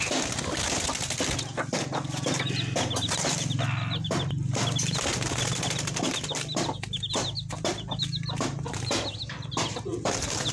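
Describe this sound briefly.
Caged birds fluttering and flapping their wings in a net enclosure, with many quick flutters and knocks and repeated short high chirps. A steady low hum runs underneath.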